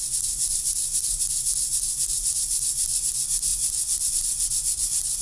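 Flour and baking powder being sifted through a fine-mesh metal sieve: a steady high, scratchy hiss of powder rubbing through the mesh, pulsing quickly with each shake of the sieve.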